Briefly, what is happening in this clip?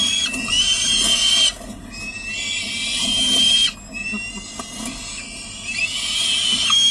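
Peregrine falcon nestlings begging for food with repeated high-pitched calls, some long and harsh.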